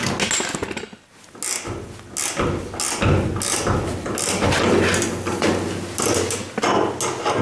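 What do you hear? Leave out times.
Ratcheting box-end wrench clicking in repeated strokes as it turns the screw of a hinge pin puller pressing out a tight door hinge pin, with metal-on-metal clicks and clanks from the tool.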